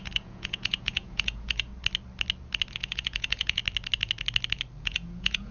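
Outemu Sky tactile mechanical keyboard switch topped with an OEM-profile keycap, pressed over and over by hand: a run of sharp plastic clacks, at times in quick bursts.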